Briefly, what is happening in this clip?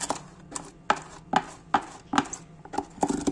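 Silicone pastry brush dabbing and scraping oil around the inside of a plastic pudding mould to grease it, with irregular plastic clicks and scrapes.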